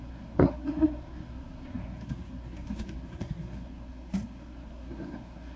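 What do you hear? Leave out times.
Enamel mug of iced coffee handled on a tabletop: scattered light clicks and taps.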